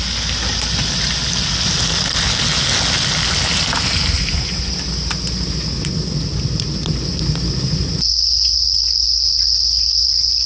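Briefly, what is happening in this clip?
Fish frying in hot pork lard in a pan, a steady sizzle with scattered pops, under a steady high-pitched chirring of insects.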